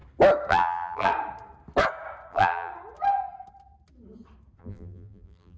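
Miniature schnauzer barking: a quick run of about six sharp barks in the first three and a half seconds, the last one trailing off into a drawn-out note.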